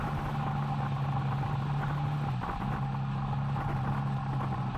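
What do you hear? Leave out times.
Motorcycle engine running under way with wind rushing over the microphone.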